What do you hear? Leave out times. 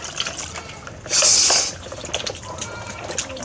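Hands washing boiled horse meat in a plastic basin of water: small wet splashes, drips and clicks of meat and water.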